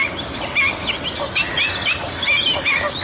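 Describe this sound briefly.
A large flock of greater flamingos calling: many short, overlapping honks in a continuous chorus.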